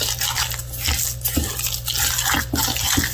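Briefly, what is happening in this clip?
Grated cassava dough with spice paste, spring onion and chopped chilli being mixed together.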